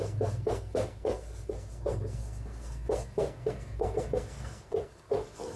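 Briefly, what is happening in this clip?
Marker pen writing on a whiteboard, many short strokes in quick succession, over a steady low hum.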